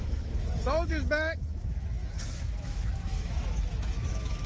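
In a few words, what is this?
car engine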